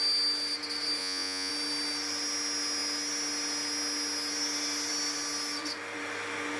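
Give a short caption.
Compact plunge router running steadily with a high, even whine while it mills a slot through 12 mm multiplex plywood.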